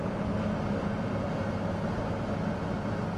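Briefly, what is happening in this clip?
Fuchs MHL340 wheeled material handler's engine running steadily, with the machine's hydraulics working the boom and elevating cab.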